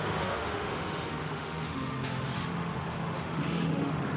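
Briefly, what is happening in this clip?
Suzuki Satria FU 150's liquid-cooled 150 cc single-cylinder engine idling steadily, freshly rebuilt and described as running smoothly.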